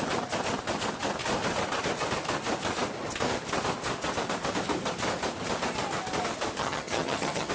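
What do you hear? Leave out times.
Batteria alla bolognese: a long chain of firecrackers strung along ropes going off in a rapid, continuous crackle of bangs.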